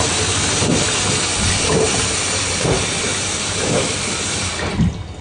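Whirlpool FSCR12441 washing machine taking in water during its wash cycle: a steady hiss of water running into the drum, with faint swishes about once a second. It cuts off sharply about four and a half seconds in.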